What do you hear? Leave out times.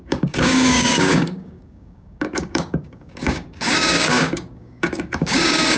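Dewalt 12V Xtreme cordless screwdriver driving four small screws into wood, one after another.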